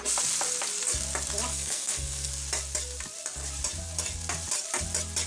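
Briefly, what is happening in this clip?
Chopped garlic sizzling in hot oil in a metal wok, with a slotted metal spatula scraping and clacking against the pan in quick runs of clicks as it is stirred.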